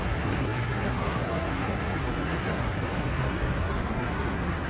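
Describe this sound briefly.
Loud, steady rush of wind blasting across the microphone of a jumper's camera during a tracking-suit BASE flight at freefall speed.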